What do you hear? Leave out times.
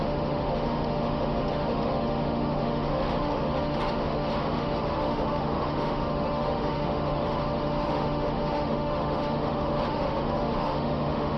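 Dust-collection blower running, pushing sawdust down a fabric chute into a bulk bag: a loud, steady machine drone with several unchanging hums.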